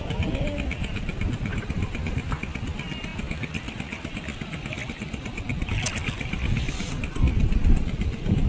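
Small fishing boat's engine running steadily under way, with water washing past the hull. A splash of spray hisses about five and a half seconds in.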